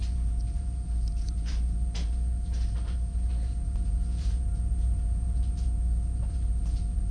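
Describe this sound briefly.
Passenger train running slowly into a station, heard from inside the carriage: a steady low rumble with a few faint steady tones over it and scattered short clicks and knocks from the wheels on the track.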